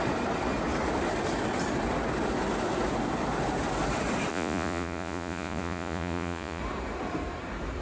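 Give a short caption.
R68 subway train running through on the express track without stopping.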